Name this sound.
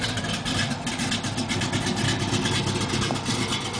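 car engine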